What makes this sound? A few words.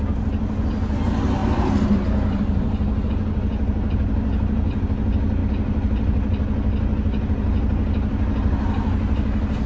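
truck engine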